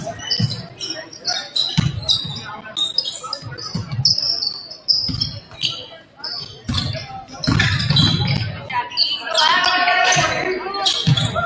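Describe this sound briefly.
A basketball being dribbled on a hardwood gym floor during live play, a string of sharp bounces, with shouted voices from the court and stands echoing in the large gym.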